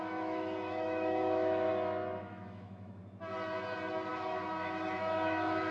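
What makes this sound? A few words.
train horn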